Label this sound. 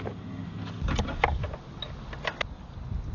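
spark plug tool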